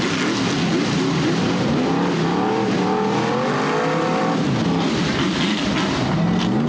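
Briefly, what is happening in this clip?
A rock bouncer buggy's engine revving hard as it climbs a steep dirt hill.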